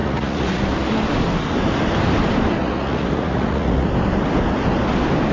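Whitewater of a mountain river rushing: a loud, steady noise with no breaks.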